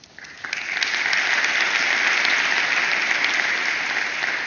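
Audience applauding. The clapping starts about half a second in, holds steady, and tapers off near the end.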